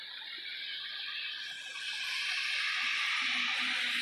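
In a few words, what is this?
rain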